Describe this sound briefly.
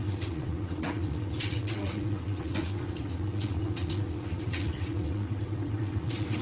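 A pot of fish broth boiling on a gas stove burner, with scattered bubbling pops and clicks over a steady low hum.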